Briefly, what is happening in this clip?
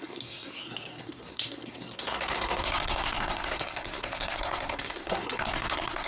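Tap water running into a sink.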